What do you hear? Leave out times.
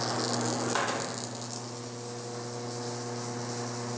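BWS-50 SAR electric wire stripping machine running with a steady hum while an insulated 12-gauge copper strand from 12-2 Romex feeds through its round port and the insulation is cut away.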